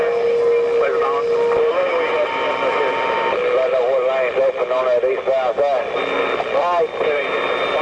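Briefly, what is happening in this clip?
CB radio chatter: several garbled voices talking over one another.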